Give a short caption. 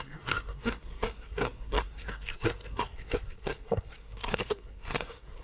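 Hard ice sticks dusted with matcha powder being bitten and chewed up close: a dense, continuous run of sharp cracks and crunches.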